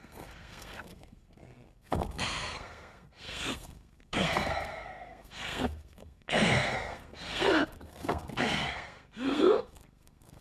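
A man's strained breathing under heavy exertion: about eight hard, breathy gasps and grunts, roughly one a second, some ending in short falling groans. These are the effort sounds of a man heaving a huge boulder.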